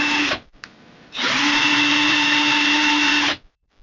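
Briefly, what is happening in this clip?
Cordless drill with a twist bit boring into a wax candle.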